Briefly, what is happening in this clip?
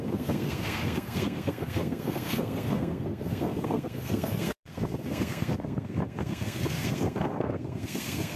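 Wind buffeting the microphone from a moving boat, over the steady rush of sea water.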